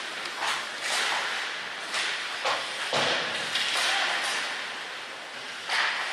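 Ice hockey play in a rink: skate blades scraping the ice and sticks striking the puck in short, sharp strokes, with a heavy thud against the boards about three seconds in. Every hit echoes in the arena.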